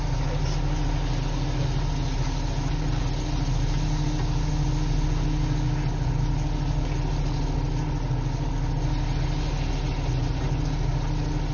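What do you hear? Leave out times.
Puri deep-frying in hot oil in a kadhai, giving a steady even sizzle, over a constant low mechanical hum.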